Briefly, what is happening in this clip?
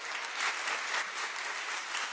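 Church congregation applauding.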